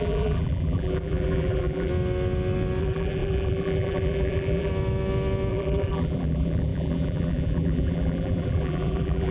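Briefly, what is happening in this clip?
1975 Yamaha RD350's two-stroke parallel-twin engine accelerating through the gears.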